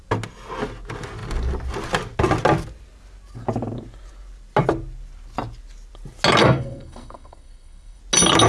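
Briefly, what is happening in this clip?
Rusty metal meat grinder parts knocking and clattering against a plastic tub.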